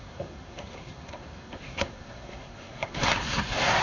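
Tarot cards being shuffled by hand: a few faint taps, then a rustling run of shuffling from about three seconds in, with a sharp snap of the cards about four seconds in.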